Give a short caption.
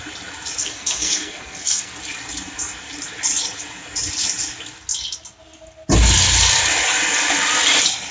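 Tap water running over hands and splashing into a stainless-steel sink as they are washed.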